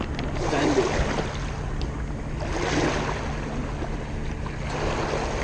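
Small waves lapping on a gravel lakeshore, washing in and out about every two seconds.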